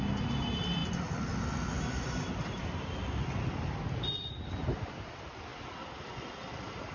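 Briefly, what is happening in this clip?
Road traffic.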